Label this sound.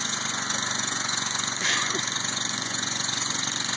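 engine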